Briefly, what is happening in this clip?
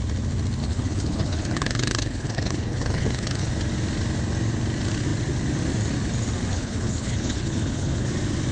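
Kawasaki KVF 750 Brute Force ATV's V-twin engine running under load through mud.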